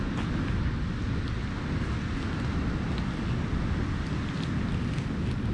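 Steady low rumble of moving air buffeting the microphone, with a few faint light clicks through it.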